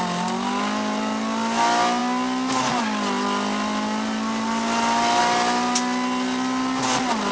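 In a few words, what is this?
car engine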